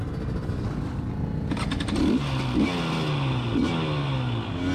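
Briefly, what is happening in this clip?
Two-stroke KTM enduro dirt bike engine heard from on the bike.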